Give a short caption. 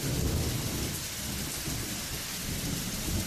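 Thunderstorm: steady rain hissing.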